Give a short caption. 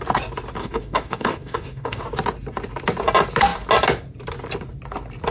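Hands working small circuit boards and wire connectors into the plastic base of a Dyson Pure Cool Me fan: irregular clicks, taps and scratching of plastic and wiring.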